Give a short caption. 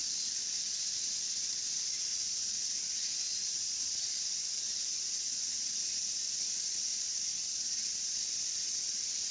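Steady, high-pitched droning of summer cicadas.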